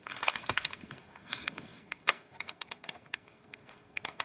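Plastic airsoft pistol being handled and worked: a run of light clicks and rattles, with one sharper snap about two seconds in.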